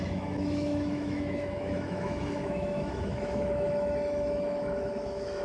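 Hitachi EX1200 hydraulic mining excavator running close up under working load: a loud, steady diesel drone with a held whine on top.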